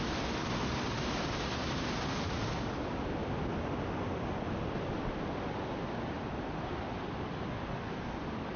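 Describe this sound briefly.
Waterfall rushing steadily down granite rock in a dense, loud roar of water.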